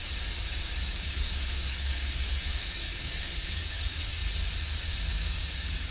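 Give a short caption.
Novatec Factor mountain-bike rear hub freewheeling as the wheel spins, its freehub pawls giving a steady, high-pitched buzz, with a low rumble underneath.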